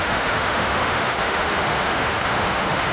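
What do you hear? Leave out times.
Steady rush of wind and tyre noise from a vehicle driving at speed, with no engine note standing out.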